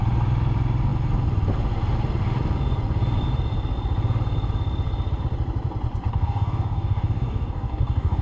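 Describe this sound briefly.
Motorcycle engine running at low speed under the rider, with a steady low thumping beat.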